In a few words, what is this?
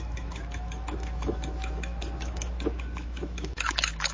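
egg whisking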